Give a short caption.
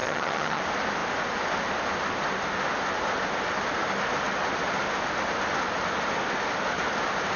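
Heavy rain falling on a road, a steady even hiss with no breaks or thunder.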